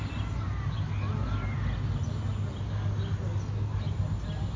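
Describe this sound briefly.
Small birds chirping sporadically over a steady low rumble of outdoor background noise.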